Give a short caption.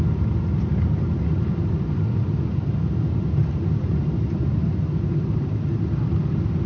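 Boeing 777-200's jet engines and airflow heard from inside the passenger cabin as a steady, loud low rumble during the climb just after takeoff.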